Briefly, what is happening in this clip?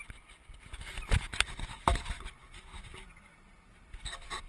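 Handling noise on a small camera being grabbed, tumbled and carried: irregular rubbing and scraping against the microphone, broken by several sharp knocks.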